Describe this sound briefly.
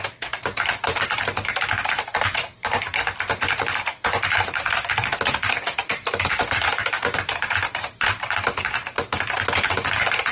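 Fast, continuous typing on an Apple Extended Keyboard II with salmon Alps SKCM switches: a dense stream of key clicks.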